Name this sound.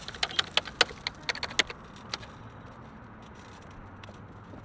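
rattle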